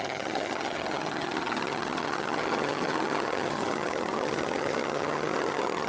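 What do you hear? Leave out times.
Helicopter flying in close to land, its rotor and engine running loudly and steadily with a thin high whine over the noise.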